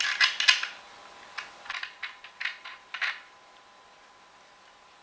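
Light metallic clicks and clinks from small screws and a nut being handled and tightened while a wooden leg is fixed to an aari embroidery frame. They come in a quick cluster at first, then a scattered run of clicks over the next two seconds.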